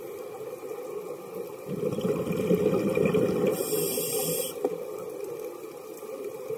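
Underwater water noise: a steady watery rush that swells from about one and a half seconds in, with a short burst of hissing bubbles about three and a half seconds in.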